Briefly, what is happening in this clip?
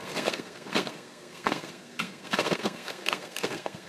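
Sealed plastic snack bags filled with chips being handled and squeezed, crinkling and rustling in a run of sharp crackles.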